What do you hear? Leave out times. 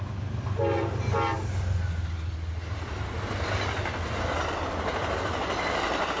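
Amtrak passenger train passing.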